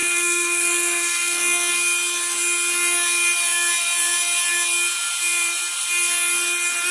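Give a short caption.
Ridgid corded detail sander with a triangular sanding pad running steadily with a high-pitched whine while sanding dried spackling flush with model railroad rails.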